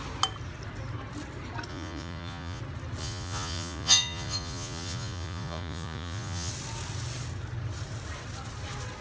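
Soup ladled from an earthenware pot into a bowl: a metal ladle scraping and clinking against the pot and bowl, with one sharp ringing clink about four seconds in and a brief hiss of pouring a few seconds later, over a steady low hum.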